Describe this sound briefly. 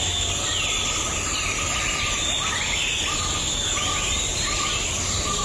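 Outdoor rural ambience.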